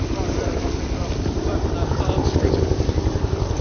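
A steady, low mechanical rumble with a fast flutter in it, under indistinct background voices.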